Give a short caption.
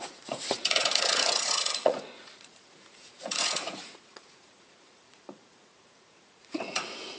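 A hand ratchet with a 10 mm socket clicking in short runs as it turns the fuel filter bracket bolt, with scraping and handling of metal parts.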